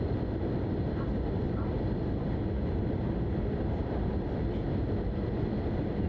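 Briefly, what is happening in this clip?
Steady cabin running noise inside an E5 series Shinkansen car, an even low rush with faint steady higher tones over it.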